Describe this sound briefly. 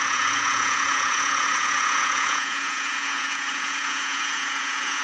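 Steady mechanical running sound like a motor or engine.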